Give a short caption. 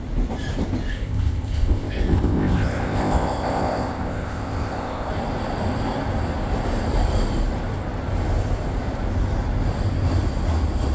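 Toronto subway train running through a tunnel, heard from inside the car: a steady rumble with occasional clacks of wheels over rail joints.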